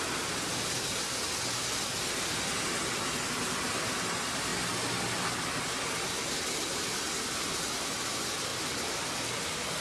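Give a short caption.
Maize grits milling machine running steadily while it grinds corn: an even, continuous noise with a faint low motor hum underneath.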